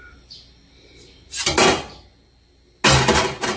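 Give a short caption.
Copper strips going into a glass pot of water.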